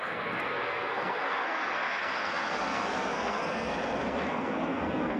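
A formation of BAE Hawk T1 jet trainers passes overhead with a steady jet roar. The roar deepens in the second half as the formation moves past.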